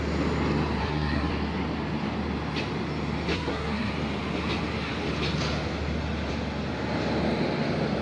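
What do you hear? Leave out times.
Hitachi diesel-electric locomotive and its train in a station: a steady low engine drone under the rumble of the coaches, with scattered clicks and knocks from the wheels and couplings.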